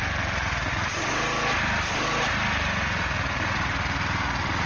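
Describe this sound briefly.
Gas pressure washer's small engine running steadily under test, now strong and smooth after the repair for low power and cutting out.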